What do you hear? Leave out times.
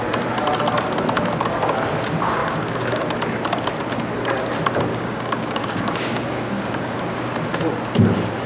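Laptop keyboard typing: a faint, quick run of keystroke clicks as a sentence is typed out.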